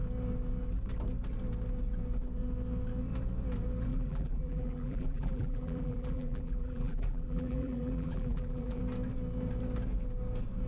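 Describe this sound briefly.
CAT 305 mini excavator's diesel engine running steadily at working speed while it moves rock.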